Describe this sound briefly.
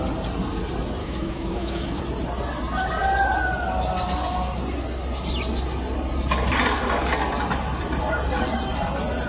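Insects chirping in a steady high chorus, with a rooster crowing several times in the distance.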